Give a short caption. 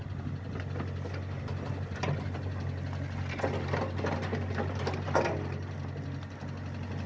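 Takeuchi TB145 mini excavator's diesel engine idling steadily, with a few sharp clicks or knocks over the top.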